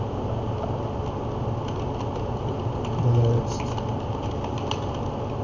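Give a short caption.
Computer keyboard keys tapped now and then, a few scattered clicks, over a steady low hum and background noise.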